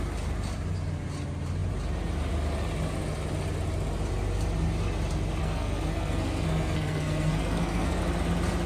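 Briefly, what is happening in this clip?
Autocar WX front-loader garbage truck running at idle.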